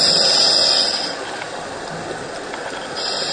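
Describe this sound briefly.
Underwater sound of a scuba diver breathing through a regulator.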